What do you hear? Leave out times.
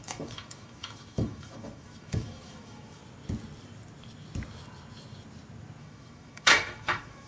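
Wooden rolling pin rolling and knocking on a wooden chakla board as a masala paratha is rolled out: irregular light clicks and knocks.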